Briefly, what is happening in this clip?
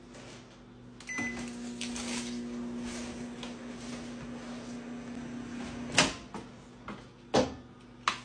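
Kitchen handling sounds.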